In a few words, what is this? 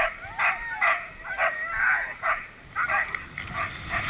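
dog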